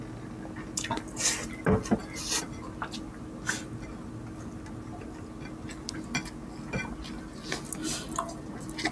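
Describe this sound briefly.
Close-miked eating sounds: chewing and lip smacks, with scattered small clicks and taps of fingers and food on plates.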